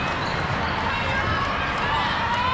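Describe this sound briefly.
Busy volleyball hall din: many voices of players and spectators from the surrounding courts, with the thuds of volleyballs being hit and bouncing, in a large echoing hall.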